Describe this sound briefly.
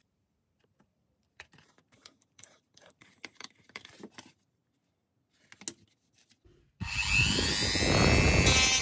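Scattered light clicks and rustles of a black plastic panel and aluminium tape being handled.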